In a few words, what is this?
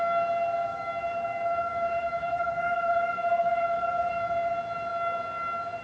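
warning siren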